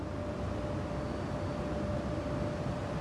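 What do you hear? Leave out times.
Powder-coating booth's air extraction running: a steady rushing of air with a constant hum.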